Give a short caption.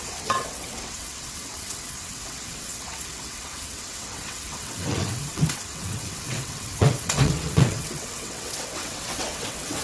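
Chopped onion sizzling in hot olive oil in a frying pan, stirred with a wooden spoon that clicks and scrapes against the pan.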